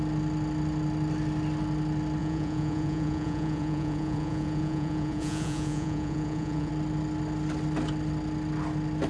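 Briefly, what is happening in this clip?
An engine idling steadily, a constant hum.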